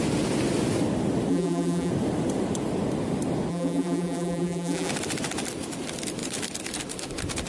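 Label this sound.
plastic packet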